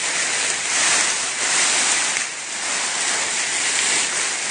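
Grass and leaves rustling and brushing as someone pushes through dense undergrowth, swelling and fading about once a second.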